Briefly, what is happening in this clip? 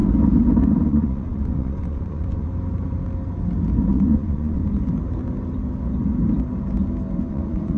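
Road vehicle under way: steady low engine and road rumble that swells and eases a few times.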